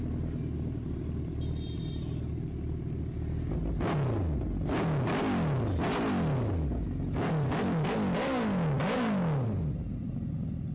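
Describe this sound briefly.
Suzuki Hayabusa GSX1300R's inline-four idling through an aftermarket DR Racefit slip-on exhaust.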